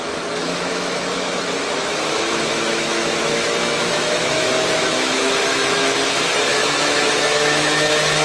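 Large-scale model locomotive's electric motor and gears whining as the track voltage is turned up: the pitch climbs slowly and the sound grows steadily louder as the loco speeds up.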